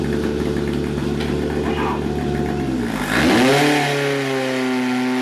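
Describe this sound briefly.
Portable fire pump engine running steadily at low revs.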